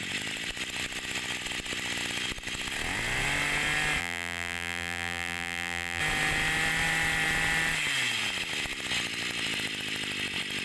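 A 20cc Maruyama brush cutter engine running. It idles, is revved up about three seconds in, holds high speed for about four seconds, then drops back to idle.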